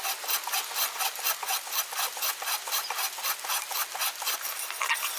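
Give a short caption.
HeliCoil tap turned by hand with a tap wrench, cutting threads in a cast iron hole.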